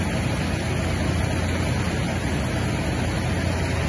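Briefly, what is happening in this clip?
Roco X7T tracked triple-deck screener running under load, a steady low machine hum.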